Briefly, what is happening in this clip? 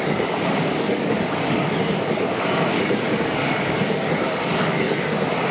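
Freight train passing close by.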